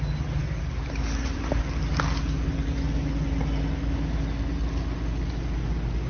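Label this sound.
hum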